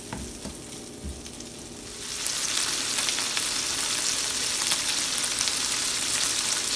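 Fiddleheads sautéing in melted butter in a skillet: a spatula stirring with a few soft knocks, then from about two seconds in a louder, steady sizzle with scattered crackling pops.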